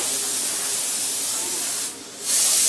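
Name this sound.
hiss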